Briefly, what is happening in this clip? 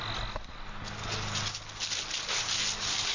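Dogs running and scuffling through dry fallen leaves on grass.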